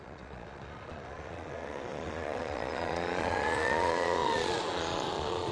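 Toyota Land Cruiser 300's engine revving up steadily over about three seconds and then easing off, as the SUV tries to drive forward while stuck in snow.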